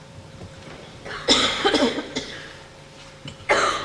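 Two coughs: a loud one about one and a half seconds in, lasting under a second, and a shorter one near the end.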